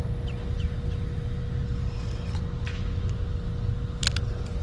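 Low rumbling outdoor background noise with a faint steady hum, and one sharp click a little after four seconds in.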